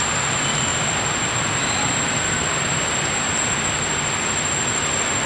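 Steady background hiss with a faint, constant high-pitched tone; no distinct rustles, calls or knocks stand out.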